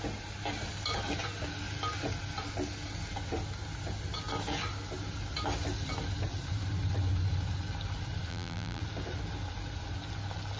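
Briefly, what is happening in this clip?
A metal spoon stirring chopped long beans in an unglazed clay pot, scraping and tapping irregularly against the pot's sides over a steady faint hiss.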